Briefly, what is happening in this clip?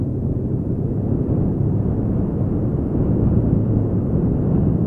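1993 Honda Africa Twin XRV750's V-twin engine running at a steady cruise, a low even hum mixed with the noise of tyres on gravel and wind.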